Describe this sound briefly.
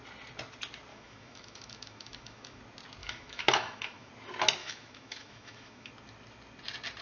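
Paper strips and cardboard being handled and wrapped.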